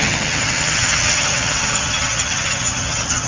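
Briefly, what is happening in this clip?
Claas tractor engine running steadily as it pulls a ring roller over tilled soil.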